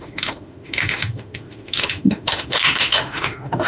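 Fingers picking and scratching at the edge of a thin sheet of material: a run of small, irregular clicks and scratches.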